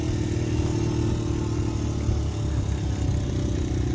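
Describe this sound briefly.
Honda quad bike (ATV) engine running steadily under way across soft sand, heard from the rider's own seat, with a deep rumble and a steady drone.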